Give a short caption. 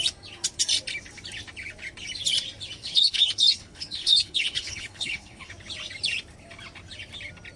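Budgerigars chirping.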